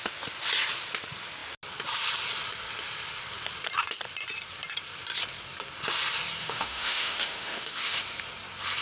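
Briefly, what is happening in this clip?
Sauce sizzling in a wok while a metal ladle stirs it, the ladle scraping and clicking against the pan many times.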